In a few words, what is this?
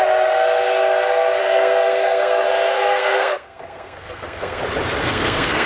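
steam train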